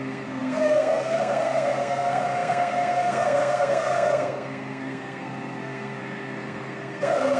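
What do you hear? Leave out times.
Fire appliance's engine running steadily to drive its hydraulic aerial platform, with three louder passages of hydraulic whine and hiss as the boom and cage are moved.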